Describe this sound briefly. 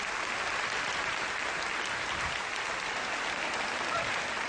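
Audience applauding steadily, many hands clapping to welcome a performer onto the stage.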